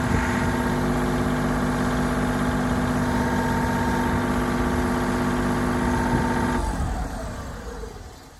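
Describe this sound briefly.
Tractor diesel engine idling steadily.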